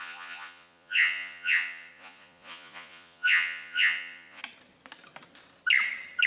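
Male superb lyrebird singing in display: a quick run of rising whistled notes, then three pairs of loud ringing calls about two and a half seconds apart, with sharp clicks in between, part of his mimicry-rich repertoire.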